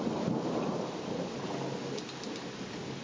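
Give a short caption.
Steady rain during a thunderstorm.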